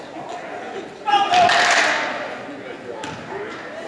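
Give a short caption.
A basketball bounced on a hardwood gym floor during a free throw.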